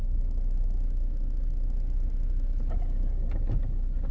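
Land Cruiser's engine running with a steady low rumble, heard from inside the cabin, with a few brief higher-pitched sounds near the end.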